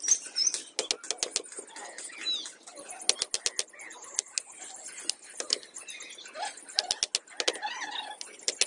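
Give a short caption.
Sharp taps and knocks as bamboo poles are hammered together into a fence panel, with birds chirping.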